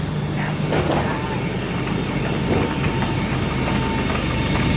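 Single-deck bus standing at the kerb with its diesel engine idling, a steady low hum with a thin steady whine above it; a sharp knock about a second in.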